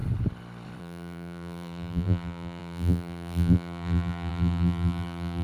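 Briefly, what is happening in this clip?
Small engine of a motorized backpack sprayer running steadily while it sprays, with repeated loud low thumps on the microphone.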